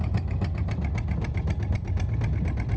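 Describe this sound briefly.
Kubota ZT155 DI single-cylinder diesel engine of a two-wheel hand tractor running steadily while driving, a rapid, even chugging.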